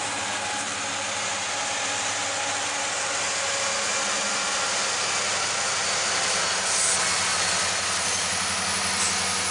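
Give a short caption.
BNSF freight train passing, recorded trackside: the steady drone of diesel-electric locomotive engines over the rumble of the train.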